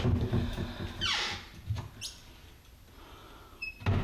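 Wooden kitchen cabinet doors being worked by hand: a dry hinge squeaks, one squeak sliding quickly down in pitch about a second in and a shorter one near the middle. A sharp wooden knock from a cabinet door comes near the end.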